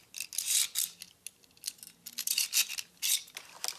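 Scattered light clicks and rustles of something being handled, in two clusters about a second apart.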